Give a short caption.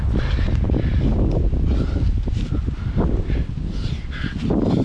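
A climber's heavy breathing and grunts of effort while climbing a granite crack, in irregular surges. Wind rumbles on the helmet-mounted microphone underneath.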